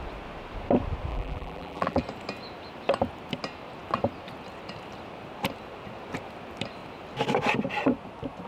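A fork knocking against a wooden cutting board as avocado is mashed on it, in single sharp taps about a second apart, then a kitchen knife cutting a lemon on the board, with a quick cluster of knocks near the end.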